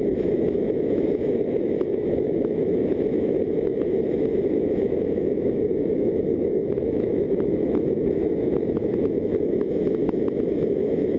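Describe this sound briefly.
Car driving with a steady rumble of engine, tyre and wind noise on a bonnet-mounted camera's microphone.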